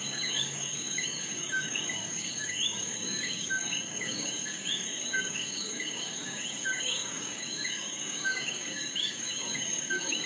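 A chorus of Puerto Rican coquí frogs, each giving its two-note 'co-quí' call with a rising second note, about two calls a second from several frogs. A steady high-pitched whine runs beneath it.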